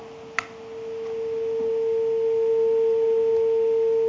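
Steady telephone line tone from the studio's call-in phone line, a single pitch with a faint higher overtone. It grows in about a second in and then holds steady: the sound of a faulty or dropped caller's line.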